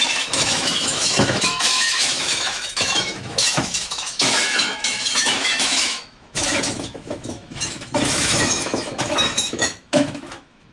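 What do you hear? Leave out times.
Scrap iron being thrown down onto a metal pile: a near-continuous clatter and crash of metal pieces, with a few short lulls.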